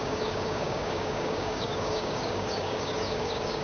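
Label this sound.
bird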